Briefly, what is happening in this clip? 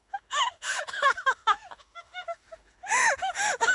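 Several people's voices in short, high cries and laughs that rise and fall in pitch, coming in several bursts with quiet gaps between.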